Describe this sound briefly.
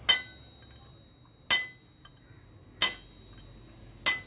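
A hammer striking a steel drift held against a gear on the shaft of a Hino truck gearbox, driving it into place during assembly.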